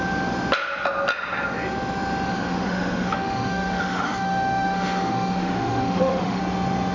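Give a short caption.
Burgmeister Powerhawk CNC mill, powered up, giving off a steady hum with a constant whine.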